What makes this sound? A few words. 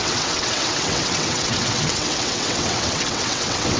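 thunderstorm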